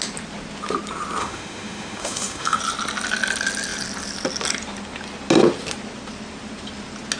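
Water poured from a metal bottle into a plastic tumbler, the pitch rising as the cup fills, after a few light clicks. Two loud knocks follow, the first about five and a half seconds in and the second near the end.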